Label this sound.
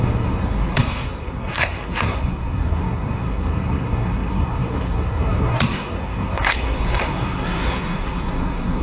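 salt gun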